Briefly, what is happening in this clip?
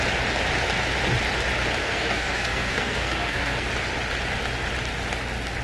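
A large audience applauding, a dense patter that slowly dies away, heard through a vinyl record transfer.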